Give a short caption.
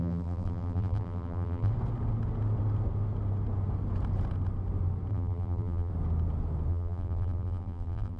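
Turbocharged Toyota 1JZ straight-six in a Nissan S14 240SX, heard from inside the cabin.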